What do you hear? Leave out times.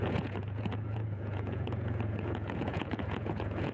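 Old Yamaha Vega motorcycle engine running steadily on a downhill ride over a rough, unpaved mountain road, with frequent knocks and rattles from the bumps and wind on the microphone.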